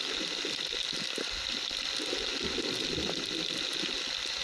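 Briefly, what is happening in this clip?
Underwater sea ambience: a steady hiss full of fine crackling, with low muffled surges of water now and then.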